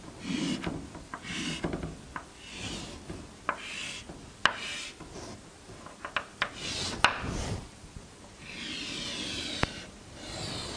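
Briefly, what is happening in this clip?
Chalk drawing lines on a chalkboard: a string of sharp taps and short strokes.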